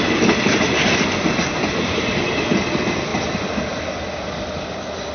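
Passenger coaches of a State Railway of Thailand train rolling past, their steel wheels clacking over the rail joints, the sound easing off as the last coach goes by.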